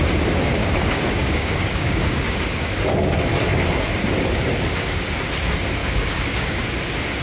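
Thunder rumbling low and continuously, with a louder surge a little over two and a half seconds in that slowly dies away.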